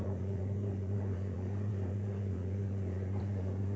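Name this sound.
washing machine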